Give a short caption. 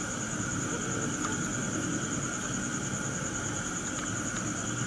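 Night insects, crickets, trilling steadily in two high pitches over a low rumble of outdoor background noise.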